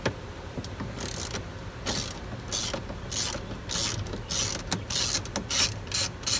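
Socket ratchet wrench clicking in repeated short strokes as it backs out the 10 mm bolt behind the interior door handle; the strokes come faster toward the end.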